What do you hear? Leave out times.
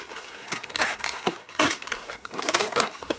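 Unboxing noise from a cardboard toy box and its plastic packaging: irregular rustling, scraping, crackling and knocking as the plastic toy cash register is freed from its fasteners and lifted out.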